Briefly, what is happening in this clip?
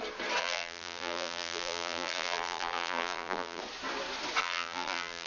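A fireman shovelling coal into the firebox of the steam locomotive 434.1100: repeated scrapes of the steel shovel into the coal and throws through the open fire door, several in a row.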